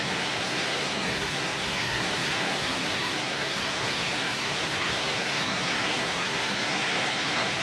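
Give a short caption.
Heavy rain pouring onto a wet road: a loud, steady hiss.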